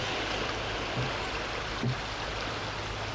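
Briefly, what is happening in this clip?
Sea water washing along a boat's hull, steady, with a low hum beneath.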